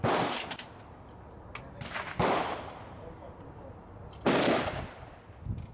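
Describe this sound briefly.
Rifle gunfire on a shooting range's firing line.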